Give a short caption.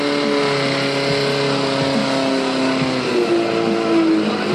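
Portable fire pump's engine running at high revs and driving water through the hoses to two nozzles during a fire-attack drill.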